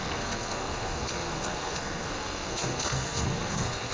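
Light metallic clicks and ticks of small screws and a screwdriver against a hard drive's metal mounting frame while screws are fitted, a few faint ones and then a cluster of several about three seconds in, over a steady hiss.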